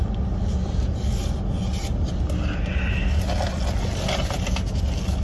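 Soft rubbing and handling noises, with a few brief scrapes about four and a half seconds in, over the steady low hum of a car idling.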